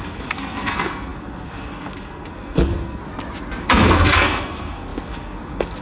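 Footsteps going down concrete outdoor stairs, light scuffs and taps, with a short thud about three seconds in and a louder, half-second thump and scrape about a second later.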